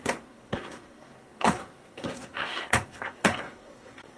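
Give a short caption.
LEGO Technic plastic parts of a tank robot's track frames clicking and knocking as they are handled and set on the table.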